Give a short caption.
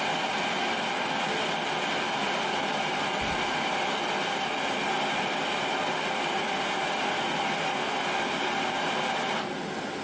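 Gas torch flames hissing steadily while heating an O1 tool-steel plane blade for hardening.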